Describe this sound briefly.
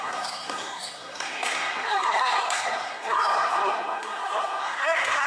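Basketball game in a gym: voices of players and spectators calling out over each other, with a basketball bouncing on the hardwood court and brief high sneaker squeaks, in the echo of a large hall.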